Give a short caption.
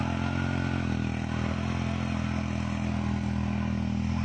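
Small 63 cc four-stroke, air-cooled mini power tiller engine running steadily under load while its tines churn grassy soil.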